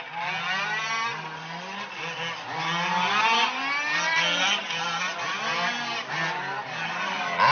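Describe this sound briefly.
Several Losi 1:5 scale RC cars racing, their small two-stroke petrol engines revving up and down over and over, the pitch rising and falling with each burst of throttle over a steady low drone.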